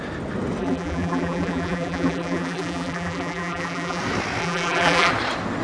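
Wind and road noise from a moving motorcycle ridden on a paved road, a steady rush that swells louder about four and a half seconds in.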